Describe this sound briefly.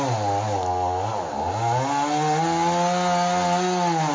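Chainsaw engine running at high revs through a cut in a birch trunk.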